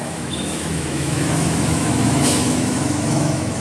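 A low engine drone, as of a motor vehicle going by, that swells towards the middle and eases off again.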